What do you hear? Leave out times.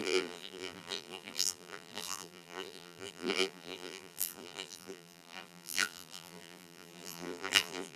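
A person chewing a mouthful of food right at the microphone.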